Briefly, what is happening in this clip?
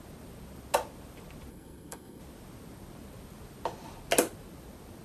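A few sparse, sharp clicks from a Canon EOS 80D DSLR body as its buttons and controls are pressed in the hands, against near silence.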